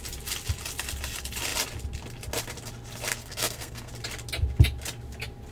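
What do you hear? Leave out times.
Foil wrapper of a 2016 Bowman Draft jumbo pack crinkling and crackling as it is torn open by hand.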